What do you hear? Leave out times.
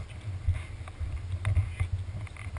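Wind buffeting the camera's microphone in irregular gusty rumbles.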